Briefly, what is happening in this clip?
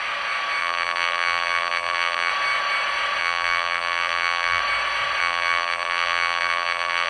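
HO-scale Athearn Genesis SD45-2 model locomotive's sound decoder playing a diesel engine at steady idle through its small onboard speaker, a tinny, even rumble with a faint steady whine.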